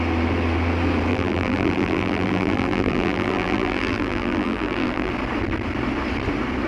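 Engine and road noise heard from inside a moving vehicle driving along a paved road. The engine's steady low hum shifts about two and a half seconds in.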